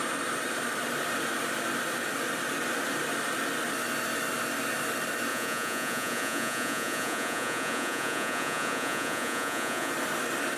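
RevAir reverse hair dryer running steadily, its suction wand drawing a section of hair through while drying it: an even, loud rush of air with a few faint, steady high whining tones.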